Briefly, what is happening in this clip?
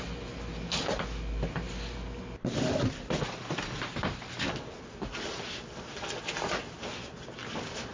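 A door and household things being handled in a small room: a long, uneven run of knocks, clicks and bumps.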